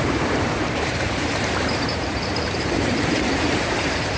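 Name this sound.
waves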